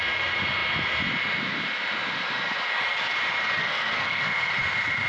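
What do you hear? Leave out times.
Boeing E-3A AWACS's four TF33 turbofan engines at taxi power: a steady high whine over a low, uneven rumble.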